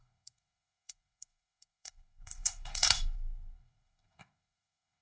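Light clicks and ticks of a small resin-printed die and its plastic supports being turned over in nitrile-gloved fingers, with a louder flurry of clicks and rustling about two and a half seconds in.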